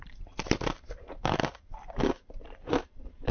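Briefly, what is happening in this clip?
Close-miked crunching and chewing of hard frozen ice coated in green powder.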